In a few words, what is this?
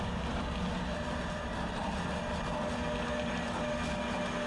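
electric locomotive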